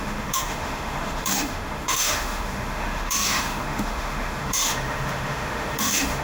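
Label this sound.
spatula and pan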